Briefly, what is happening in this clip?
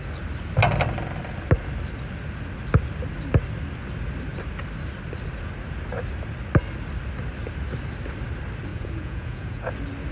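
Basketball bouncing on an outdoor asphalt court: sharp single bounces at irregular intervals, sometimes two or three in quick succession.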